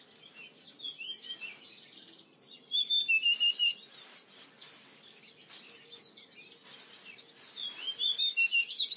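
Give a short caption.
Small forest birds chirping and twittering: many short, high, quickly bending calls in clusters.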